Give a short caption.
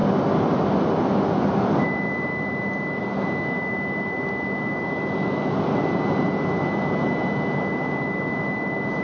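E5 series Shinkansen train moving slowly along the platform, a steady low hum over a constant rumble.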